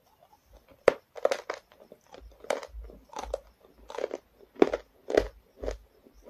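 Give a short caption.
A person biting and chewing a crunchy food.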